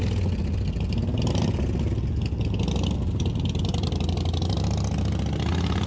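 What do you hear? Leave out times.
Motorcycle engine running loud, a V-twin cruiser with short exhausts moving off from a standstill.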